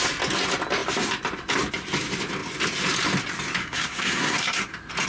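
Rummaging: a steady run of irregular clicks, knocks and rustles as small objects are moved about on a workbench while searching for the microscope's remote control.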